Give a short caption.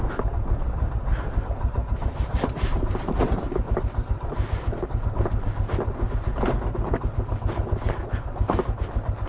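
An adventure motorcycle running at low speed in gear down a rocky dirt trail: steady rapid engine pulsing mixed with the rattle and knocks of the bike over loose stones, heard from on board.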